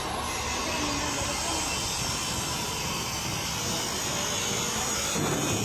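Electric arc welding on a steel truck-body frame: a steady sizzling hiss.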